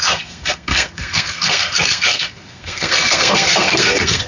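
A fork stirring a yeast, sugar and water mixture in a well of flour, its tines swishing and scraping in quick, irregular strokes with a few brief pauses.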